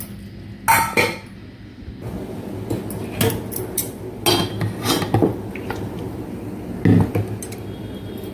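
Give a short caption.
Pressure cooker releasing steam through its weight.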